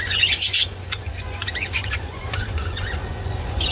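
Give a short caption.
Budgerigars chirping and warbling in repeated bursts.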